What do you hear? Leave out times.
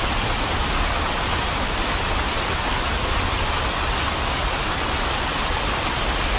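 Steady rushing water noise, even and unbroken.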